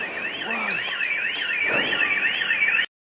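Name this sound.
car alarm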